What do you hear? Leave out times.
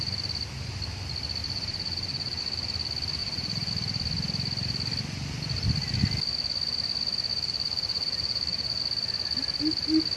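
A high insect drone, broken by short gaps, runs throughout.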